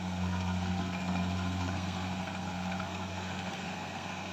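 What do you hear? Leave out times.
Kubota rice combine harvester running as it cuts through the crop.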